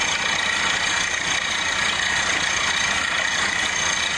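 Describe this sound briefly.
Borewell drilling rig running steadily while its drill pipe turns into the ground: a continuous machine drone with steady high-pitched whining tones over it.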